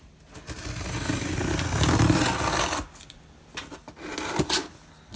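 Scissor blade drawn along the taped seam of a cardboard box, slitting the packing tape in one long rasping stroke of about two and a half seconds, followed by a few light clicks and knocks.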